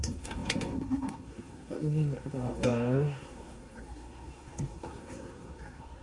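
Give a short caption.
Metal tools and copper pipe fittings being handled and set down, giving a string of sharp clinks and knocks.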